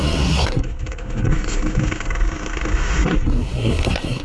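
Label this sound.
BMX bike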